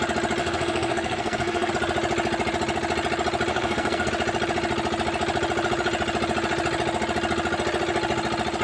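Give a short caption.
Fishing bangka's engine running steadily under way, with a fast, even beat that holds without change.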